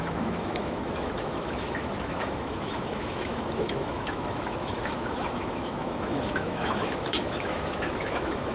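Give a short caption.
Steady wash of river water around a small metal boat.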